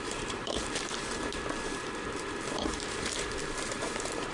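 Two sharp clicks, about two seconds apart, and faint light ticking as small items are handled on a tabletop while a gold testing kit is set up.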